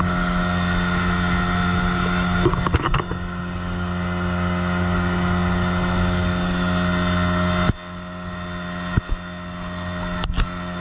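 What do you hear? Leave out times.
Motorboat engine running at a steady pitch, a constant drone over the wash of water along the hull.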